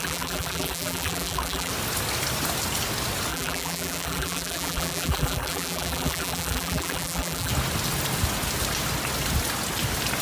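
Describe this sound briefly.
Steady rain falling and pattering on a surface, an even hiss with scattered drop hits.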